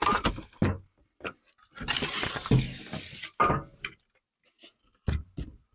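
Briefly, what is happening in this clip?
An Acrylite acrylic frame sheet being handled and its plastic protective film peeled off.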